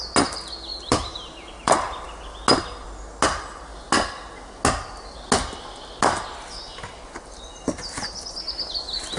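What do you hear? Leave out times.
Small hatchet chopping alder wood into chips on a chopping block.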